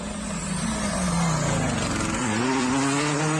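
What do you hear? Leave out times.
Rally cars at full throttle passing one after another, the engine note climbing and dropping back with each gear change.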